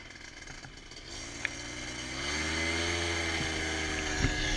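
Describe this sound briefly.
Paramotor engine starting up and running at a steady pitch.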